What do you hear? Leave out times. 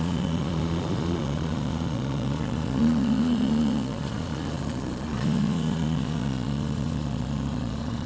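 Benelli TNT 125's single-cylinder 125cc four-stroke engine running as the motorcycle rides along.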